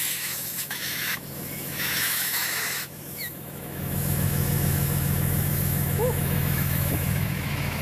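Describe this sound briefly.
Diesel truck engine idling.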